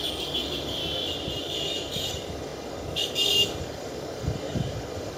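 Indian Railways diesel locomotive sounding its high-pitched horn: one long blast, then a short one about two and a half seconds in, over the steady low rumble of the train.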